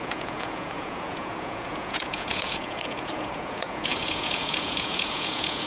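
Handling noise from a camera held against a car's side window glass: several sharp taps and knocks, with a steady hiss starting about four seconds in.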